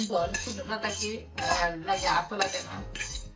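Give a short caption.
Chef's knife drawn repeatedly along a steel honing rod.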